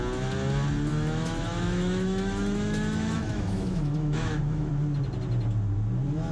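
A rally car's engine under hard acceleration. The revs climb for about three and a half seconds, drop sharply at a gear change, then hold, dip briefly and climb again near the end.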